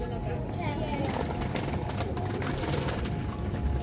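Outdoor background of people talking at a distance, with faint bird calls and a few scattered clicks.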